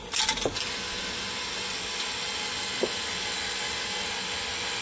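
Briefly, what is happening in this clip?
K'nex ball machine running: plastic balls rolling, clicking and clattering along K'nex tracks and lifts.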